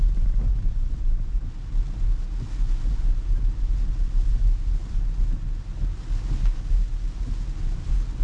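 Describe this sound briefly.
Cabin noise of an electric car driving in heavy rain: a steady low rumble of tyres on the wet road, with rain on the roof and windshield.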